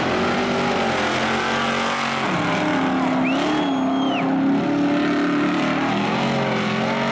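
Two racing vehicles, a sedan and a pickup truck, running hard at high revs, their engine notes stepping in pitch as they shift and pull. A brief high squeal about three and a half seconds in.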